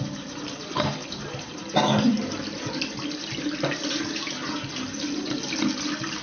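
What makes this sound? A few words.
sink tap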